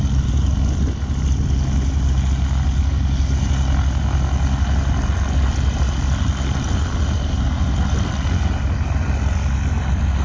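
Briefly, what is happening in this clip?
High-wing light aircraft's piston engine and propeller running steadily on the ground, a continuous deep drone.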